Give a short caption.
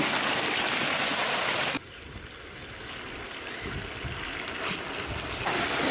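Cooking at a large steel curry tray.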